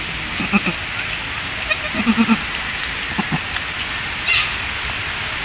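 Doe goat tending her newborn kid with short, low, soft bleats: one about half a second in, a quick run of three at the middle, and another shortly after.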